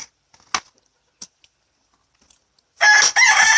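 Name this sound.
rooster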